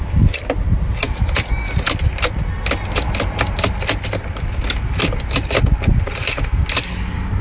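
Scattered sharp clicks and taps from the key fob being handled and pushed into the Audi Q7's ignition slot, over a low rumble of wind on the microphone. No starter, chime or engine follows: the car has no ignition.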